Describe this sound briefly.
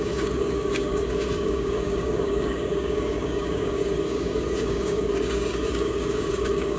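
Brother industrial sewing machine running with a steady hum while fabric is stitched.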